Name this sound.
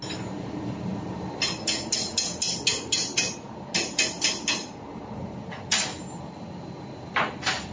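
hammer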